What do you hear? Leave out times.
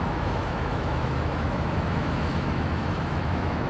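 A heavy freight train's lead GE diesel locomotives working hard, heard from a distance as a steady low engine rumble.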